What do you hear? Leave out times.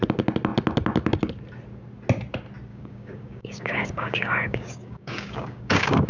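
ASMR sounds close to a microphone: whispering, and clusters of rapid clicking and crackling from fidget toys handled right at the mic.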